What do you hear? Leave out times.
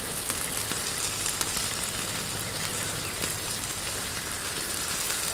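Bacon sizzling as it fries in a small pan on a wood-fired camp stove, a steady crackling hiss.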